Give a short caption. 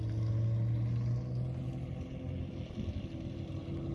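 Supercar engines: a deep steady idle.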